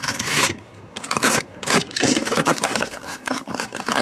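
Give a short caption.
A sealed cardboard case of trading-card boxes being handled and turned: cardboard scraping and rubbing, crackles of packing tape, and scattered knocks.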